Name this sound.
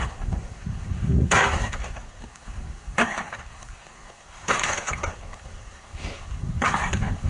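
digging gravel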